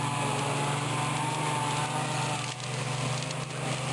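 An engine running steadily with a low hum, with a few brief clicks and crackles in the second half.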